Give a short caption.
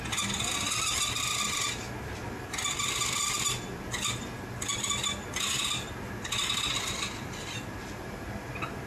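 Raccoon kits crying for their mother, who has gone out.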